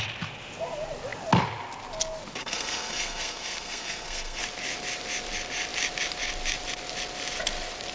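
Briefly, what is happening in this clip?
Axe chopping into a standing Siberian pine trunk.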